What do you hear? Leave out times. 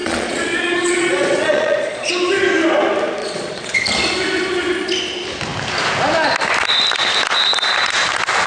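Voices shouting in a large, echoing sports hall, with a handball bouncing on the court floor.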